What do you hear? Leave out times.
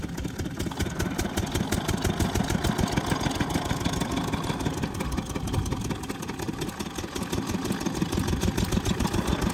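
Stationary single-cylinder diesel pumpset engine running steadily, a rapid even chugging, driving a belt-driven borewell water pump.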